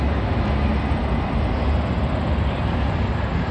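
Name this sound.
traffic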